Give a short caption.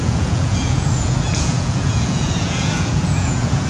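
Outdoor background: a steady low rumble, like distant engines, with short high falling bird chirps scattered through it.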